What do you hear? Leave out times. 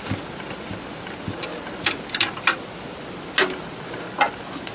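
Small scattered clicks and taps as a miniature glass vacuum tube is pulled from its socket and the tubes on the wooden bench are handled, about eight in all.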